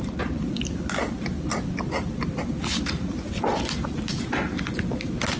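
Chewing a strawberry Pocky, a crunchy coated biscuit stick: a run of small crisp crunches close to the mouth. Near the end there are a few louder rustles as the plastic packet is handled.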